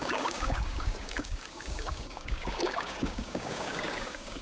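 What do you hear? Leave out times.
Water sloshing and lapping with uneven swells, and wind buffeting the microphone in the later part.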